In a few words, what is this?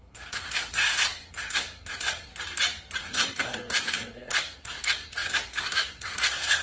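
starter motor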